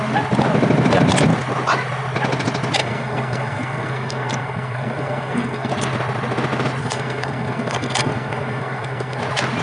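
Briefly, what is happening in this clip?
Scattered sharp clicks and scrapes of thin tin-can metal being cut and bent with pliers.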